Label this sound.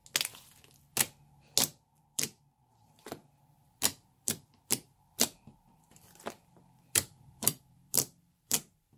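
slime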